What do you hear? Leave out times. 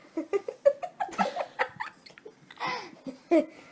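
Laughter in a run of short giggling bursts.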